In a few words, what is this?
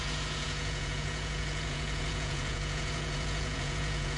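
combine engine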